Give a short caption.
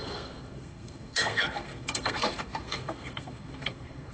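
Ratcheting 10 mm wrench clicking in quick runs as it backs off the nuts on the headlight motor's mounting bolts.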